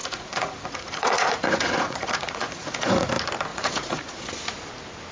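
Hands handling a plastic puzzle cube and pressing a vinyl sticker onto it: scattered light clicks and rubbing, with a louder clack about a second in.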